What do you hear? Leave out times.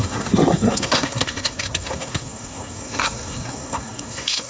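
Metal parts clinking and knocking as a timing cover is handled and fitted onto an engine block.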